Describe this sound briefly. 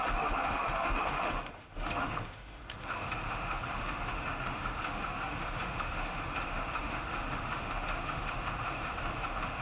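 Dishwasher running its wash cycle, heard from inside the tub: a steady whirring hum of the wash pump with water spraying over the dishes.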